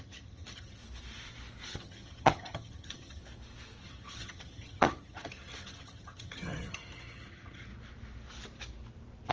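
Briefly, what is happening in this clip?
Tarot cards being shuffled by hand and dealt onto a wooden tabletop.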